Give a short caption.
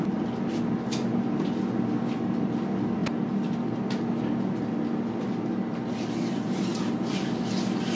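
Fish cake broth simmering in a stainless steel hot pot: scattered small pops and bubbling over a steady low hum.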